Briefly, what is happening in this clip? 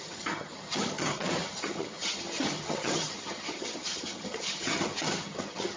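Boxing gloves hitting focus pads during pad work.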